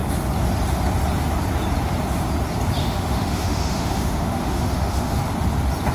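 Outdoor ambience at an open playing field: a steady low rumble with a few faint, distant knocks.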